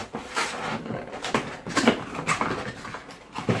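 Small cardboard box handled and opened by hand: irregular scraping, rustling and tapping of the cardboard flaps and sides.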